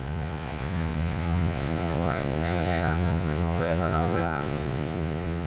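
A steady low motor hum, with indistinct voices from about one and a half to four and a half seconds in.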